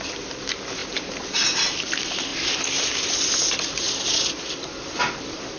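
Close rustling with small soft clicks and patter as English springer spaniel puppies squirm and nuzzle against their mother on a fleece mat, with a longer hissing rustle about one and a half to four and a half seconds in.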